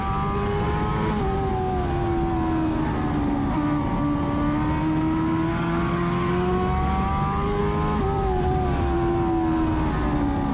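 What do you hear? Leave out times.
Dwarf race car engine running hard under racing load.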